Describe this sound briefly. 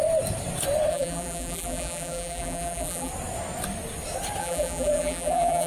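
Green beans being cut on a bonti blade: sharp clicks scattered through, as pods are pushed through the blade. Under them, a bird gives low cooing calls over and over in short dipping phrases.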